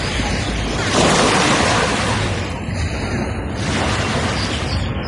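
Small waves breaking and washing up on the shore in swells, the loudest surge about a second in.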